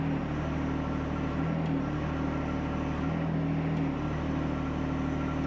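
John Deere 1025R compact tractor's three-cylinder diesel running steadily, cutting in suddenly a moment in. Its note dips slightly a few times, as the engine takes the load of the hydraulic side-link cylinder being worked.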